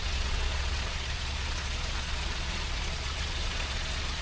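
Rock crawler's engine idling steadily under a constant hiss, while the truck waits on the ledge.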